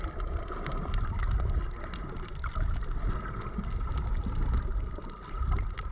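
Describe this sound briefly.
Muffled underwater sound picked up by a camera in a waterproof housing: an uneven low rumble and gurgling of moving water, with a steady faint high hum underneath.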